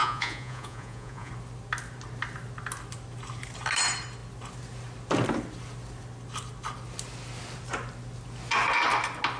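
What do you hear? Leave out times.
Metal hand tools, sockets and bolts clinking and clattering while an engine mount is unbolted and lifted out of a car's engine bay.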